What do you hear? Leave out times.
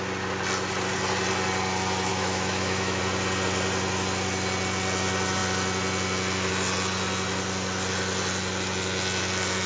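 Bench-top spindle moulder running steadily, its motor holding a constant hum while the spinning cutter head shapes the edge of a hand-fed wooden board with a dense cutting hiss.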